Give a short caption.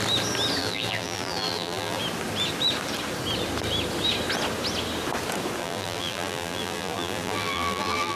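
Small birds calling in runs of quick, short falling chirps, with a few held whistled notes, over steady outdoor background noise; a few sharp clicks stand out.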